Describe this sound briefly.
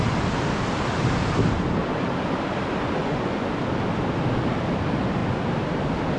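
Waterfall rushing: a steady, dense roar of falling water.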